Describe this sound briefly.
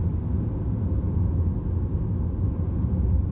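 Steady low rumble of a car travelling along the road: engine and tyre noise, unchanging throughout.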